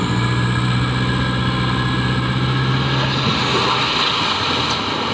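Light dump truck's diesel engine running steadily with a deep, even hum while its hydraulic hoist tips the loaded bed up. About three seconds in, the hum gives way to a rougher, hissing noise.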